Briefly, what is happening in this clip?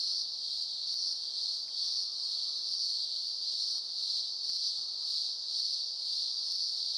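Chorus of many cicadas calling together: a loud, steady, high-pitched drone whose loudness wavers slightly.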